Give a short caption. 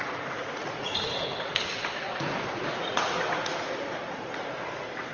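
Table tennis balls clicking irregularly off bats and tables from several matches played at once, over background chatter.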